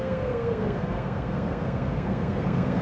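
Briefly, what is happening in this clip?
Car cabin noise of a Honda under way: steady engine and tyre noise that slowly grows louder as the car gathers speed.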